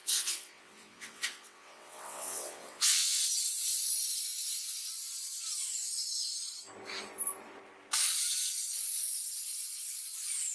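Circular saw cutting plywood along a straight guide in two loud passes, each starting abruptly, about 2.5 and 7.5 seconds in. Before the first cut there are a few light taps and clicks from marking the board with a marker and steel square.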